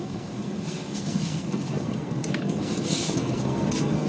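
Car engine and road noise heard inside the cabin while driving: a steady low hum.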